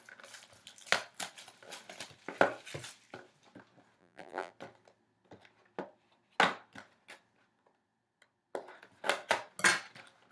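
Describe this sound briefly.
Packaging of a 2014-15 SP Game Used hockey card box being torn open and handled: irregular crinkling, rustling and sharp clicks of wrapping and cardboard.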